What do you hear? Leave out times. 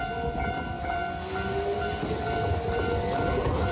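Hiroden 3900-series "Green Liner" articulated tram running past close by.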